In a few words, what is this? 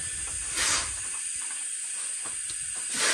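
water splash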